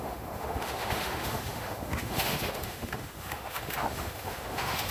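A hooked yellowfin tuna thrashing at the surface right beside a small boat's hull, splashing water, with bursts of splashing about two seconds in and again near the end. A steady low rumble of wind on the microphone runs underneath.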